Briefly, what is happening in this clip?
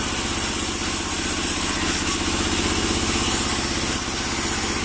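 A sawmill band saw running steadily, its drive humming while pine slabs and boards are fed through the blade.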